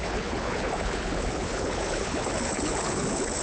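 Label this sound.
cricket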